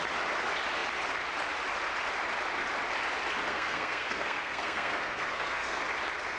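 Audience clapping in a steady burst of applause. Near the end, several bell-like chiming tones start up.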